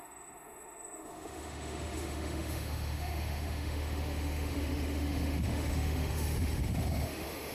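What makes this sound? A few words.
fire engine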